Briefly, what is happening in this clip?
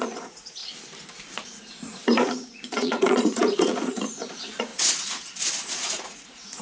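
Plastic bio balls clattering against each other and the glass as handfuls are placed into a glass sump filter tank, in about four bursts of rattling.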